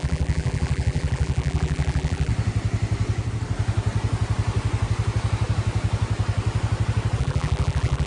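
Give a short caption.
Honda XR150L's single-cylinder four-stroke engine, fitted with a 222cc big bore kit and a 27mm carburettor, running on the move at a steady, low engine speed with an even, fast thumping beat.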